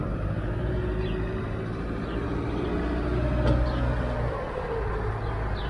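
Steady low rumble of background noise, with a faint click about three and a half seconds in.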